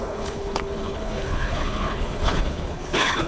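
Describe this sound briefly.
Heuliez GX 327 city bus idling while stopped, a steady low rumble with a few constant tones.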